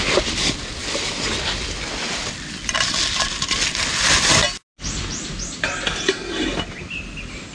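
Crinkling and rustling of plastic bubble wrap and a mesh bag being handled as aluminium camping pots are unwrapped, with scattered light clicks and knocks. About four and a half seconds in it cuts off abruptly; after a brief gap come light clinks of the aluminium pots being handled.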